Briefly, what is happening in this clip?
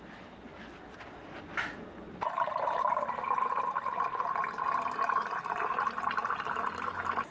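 Water poured in a steady stream into a hollow coconut-shell pitcher, filling it.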